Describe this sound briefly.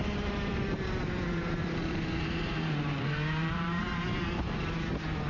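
IAME KA100 100cc two-stroke kart engine running at race pace over a lap.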